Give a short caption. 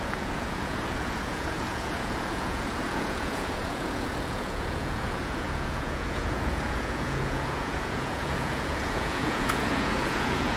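City street traffic noise: a steady wash of passing cars.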